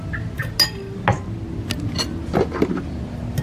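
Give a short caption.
Metal spoon clinking against a ceramic bowl while stirring sugar and salt into cream.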